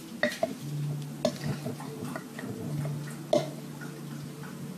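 Metal spoon clinking and scraping against the inside of a glass jar while scooping out thick Nutella. There are a few sharp clicks, and the loudest comes about three and a half seconds in.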